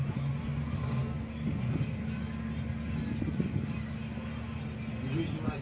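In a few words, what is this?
car engine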